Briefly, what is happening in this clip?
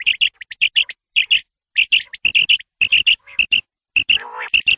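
Common quail calling.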